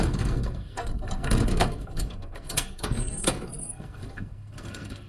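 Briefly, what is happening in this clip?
Storm door opened with a run of knocks and clicks, and footsteps out onto a wooden deck, over the steady low hum of a lawn mower running in the distance.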